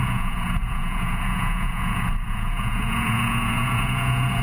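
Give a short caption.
Suzuki GSR600 inline-four motorcycle engine running steadily at highway cruise, with wind and road noise.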